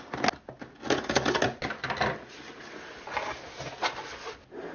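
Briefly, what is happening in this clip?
Scissor blade drawn along the taped seam of a cardboard shipping box, slitting the packing tape in a run of irregular crackling scrapes and rips, with cardboard rubbing and tapping.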